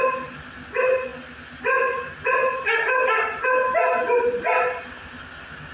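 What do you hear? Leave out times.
Dog barking in quick runs of short barks.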